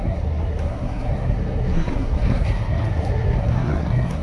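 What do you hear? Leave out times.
Inside an Irisbus Crealis city bus under way.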